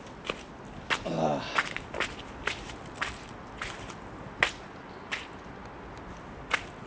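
Footsteps of a person walking slowly on snowy, muddy ground: sharp, separate steps at an uneven pace over a faint hiss.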